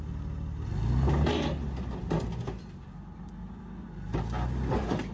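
Forklift engine revving under load as it lifts a truck cab. It swells about half a second in, eases off, then rises again near the end, with a few sharp cracks from the cab as it breaks free.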